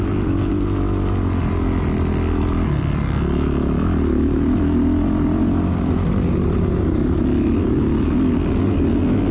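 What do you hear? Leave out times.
Dirt bike engine running under load up a rough trail, heard on board.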